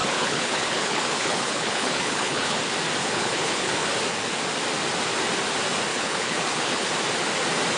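The Triberg Waterfalls' cascades pouring over mossy rocks into a pool: a steady, even rush of falling water.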